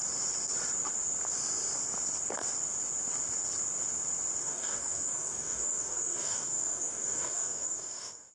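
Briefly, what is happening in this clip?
Steady, high-pitched insect chorus of crickets trilling without a break.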